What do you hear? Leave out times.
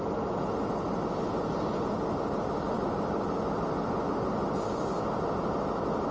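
Class 43 HST power car's MTU 16V4000 diesel engine running as the train pulls away from the platform.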